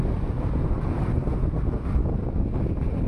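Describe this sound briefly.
Wind rumbling steadily on the microphone of a moving vehicle travelling along a street.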